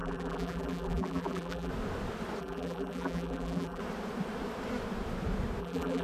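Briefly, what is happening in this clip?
Honeybees buzzing over an open Langstroth hive box: a steady colony hum.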